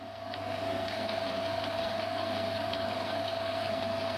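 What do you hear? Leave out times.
Metal lathe running steadily while turning down a rusty steel shaft held on a tailstock centre, with a constant gear whine over a low motor hum.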